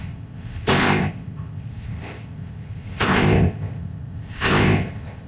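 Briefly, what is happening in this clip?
Karate uniform (cotton gi) snapping and swishing with each fast knife-hand block (shuto-uke) as the hands alternate.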